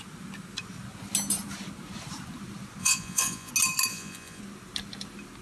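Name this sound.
clutch discs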